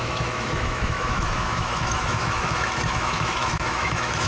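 KitchenAid stand mixer running steadily with its whisk attachment, whisking honey garlic wing sauce in the bowl: a steady motor hum with the liquid splashing against the bowl.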